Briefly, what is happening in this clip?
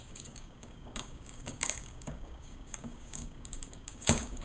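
Clear rigid plastic packaging crackling, clicking and snapping as it is cut and pried at with a small knife and worked by hand. The clicks come irregularly.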